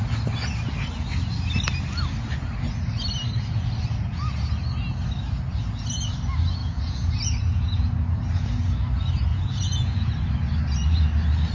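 Birds chirping and calling here and there over a steady low rumble, the loudest sound, that wavers like wind on the microphone.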